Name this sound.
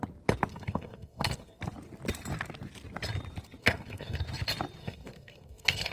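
knocking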